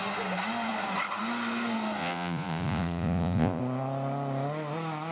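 Renault Clio rally car's engine revving hard as it comes past, its pitch dropping about three seconds in as it slows for the bend, then climbing again as it accelerates away. A sharp crack comes about three and a half seconds in.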